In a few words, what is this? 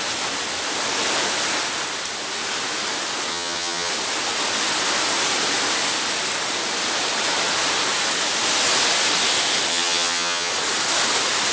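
rain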